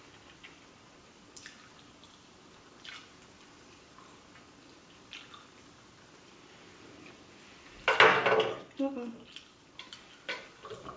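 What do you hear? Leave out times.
Close-miked eating of fried chicken wings and shrimp: small wet clicks and smacks of chewing.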